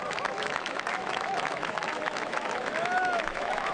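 Golf gallery applauding steadily, dense clapping from a large crowd, with a few voices calling out over it.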